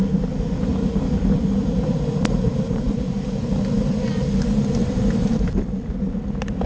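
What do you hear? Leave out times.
Wind buffeting a bike-mounted action camera's microphone, with road and tyre rumble from a road bike riding at about 20 to 30 mph in a group. It is a steady low rumble.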